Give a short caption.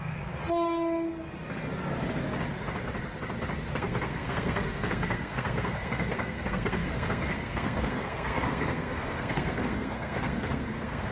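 Freight train of container wagons running past close by, a steady noise of rolling wheels with irregular clatter over the rail joints.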